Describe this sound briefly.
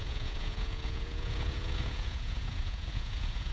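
BMW R1200R boxer twin through an Akrapovic titanium exhaust, heard while riding at speed.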